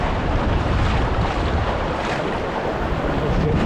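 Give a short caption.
Rushing river water with wind buffeting the microphone.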